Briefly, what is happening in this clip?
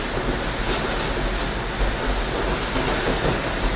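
Waterfall rushing steadily: an even, unbroken noise of falling water with a deep low rumble.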